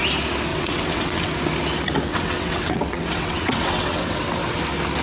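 Steady high-pitched insect drone over a low hum, with a few faint sharp clicks, the clearest nearly four seconds in.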